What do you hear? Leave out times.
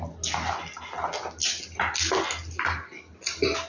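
Close-miked chewing of mouthfuls of rice, beans, cuscuz and pasta eaten by hand.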